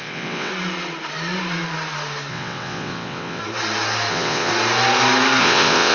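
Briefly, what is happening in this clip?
A first-generation Renault Clio's engine revs hard and drops back again and again as the car accelerates, brakes and shifts through a slalom course.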